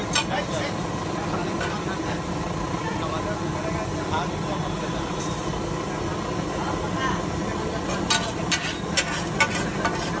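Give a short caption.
Butter and vegetables sizzling on a large flat iron griddle.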